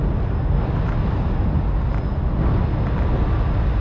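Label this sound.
background noise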